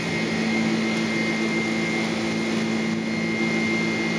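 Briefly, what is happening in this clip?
Jet airliner's engines at takeoff thrust, heard inside the cabin as the plane lifts off and climbs. A loud, steady drone carries a thin, steady high whine throughout.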